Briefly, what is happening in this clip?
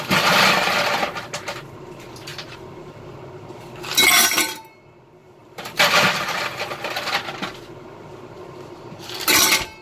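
Ice cubes clattering and rattling into a stainless steel tumbler in several bouts.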